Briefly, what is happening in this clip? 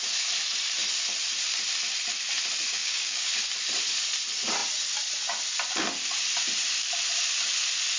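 Sliced pork and onion sizzling steadily in a hot frying pan.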